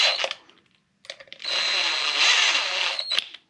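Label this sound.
cordless drill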